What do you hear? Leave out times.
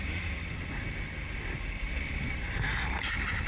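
Sport motorcycle engine running low and steady.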